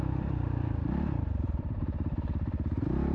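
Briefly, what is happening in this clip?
Engine of an off-road vehicle running under way, its revs rising and falling again and again.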